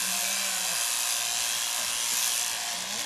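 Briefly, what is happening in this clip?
Flexible-drive electric shearing handpiece running steadily, its cutter working back and forth across the comb as it shears through the fleece.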